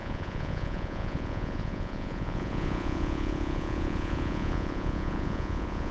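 Motor scooter running while being ridden, heard from the rider's seat as a steady engine and road noise; a steady hum comes in about two and a half seconds in as the loudness rises slightly.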